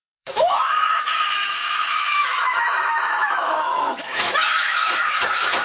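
A boy screaming: one long, high scream that falls slightly in pitch starts about half a second in. From about four seconds in he keeps screaming while pounding on a computer keyboard, a fast run of sharp clacks.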